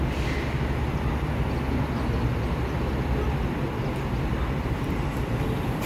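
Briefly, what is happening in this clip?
Stopped R142 subway train humming steadily, a low even rumble.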